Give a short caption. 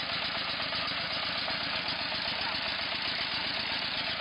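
Engine of a homemade stump-pulling machine running steadily, with an even, rapid firing rhythm.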